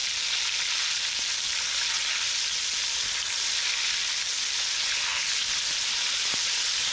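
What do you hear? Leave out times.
Flour-coated black morel mushrooms frying in hot peanut oil.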